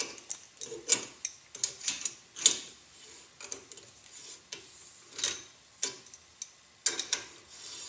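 Steel wrenches clinking and clicking on a tap as it is fitted and turned through a rotor retaining nut in a vise, chasing its 7/8-9 threads. The sharp metal clicks and knocks come at irregular intervals.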